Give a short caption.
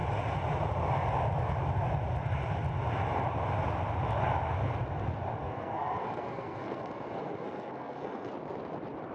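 Embraer Legacy 600 business jet's two rear-mounted turbofan engines running as it turns on the runway.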